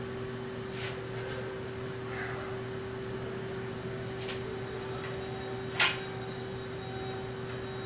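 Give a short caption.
A few light clicks and knocks as a steel-tube bicycle frame jig and a protractor are handled while the seat tube angle is set.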